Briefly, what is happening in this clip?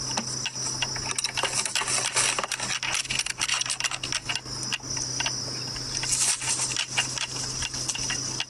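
A steady, high-pitched insect chorus drones throughout.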